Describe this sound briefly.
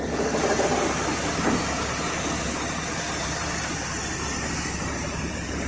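1994 Chevy C1500's 5.7-litre 350 V8 with throttle body injection idling with the hood open.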